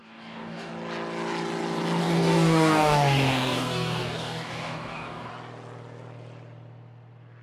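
An airplane flying past: it swells in, is loudest about two and a half seconds in as its engine tones drop in pitch, and then fades slowly away.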